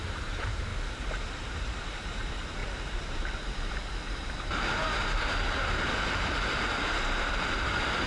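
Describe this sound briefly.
Rushing whitewater of river rapids.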